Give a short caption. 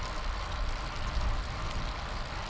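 Wind and road noise on the microphone of a camera on a bicycle riding along a tarmac road: a steady low rumble with a faint steady hum and a few sharp clicks.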